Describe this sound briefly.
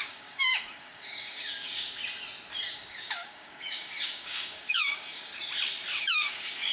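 Rose-ringed parakeet giving repeated short, shrill down-slurred calls, some of them loud, in bouts with pauses between, over a steady high insect drone.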